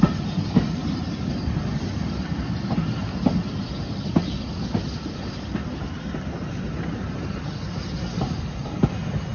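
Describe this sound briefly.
Heritage train's carriage wheels rumbling over the track, with irregular clicks as they cross rail joints and pointwork, heard from a carriage window.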